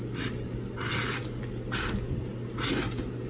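Scratch-off lottery ticket being scraped with a small hand-held scraper: about four short scratching strokes, with a steady low hum underneath.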